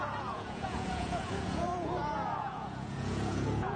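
Many voices shouting and talking over one another in a moving street crowd, with a motor vehicle's engine running underneath, most noticeable in the second half.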